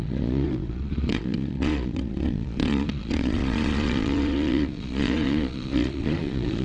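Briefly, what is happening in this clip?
Kawasaki KX450F motocross bike's single-cylinder four-stroke engine, heard from the rider's helmet, revving up and dropping off again and again as it is ridden hard around a dirt track.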